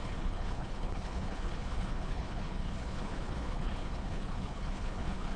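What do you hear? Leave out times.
Semi truck's diesel engine idling steadily.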